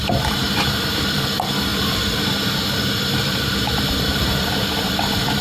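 Wooden spoon stirring a cornmeal, oats and milk mixture in a glass measuring jug, with a few light knocks of the spoon against the glass over a steady background hum.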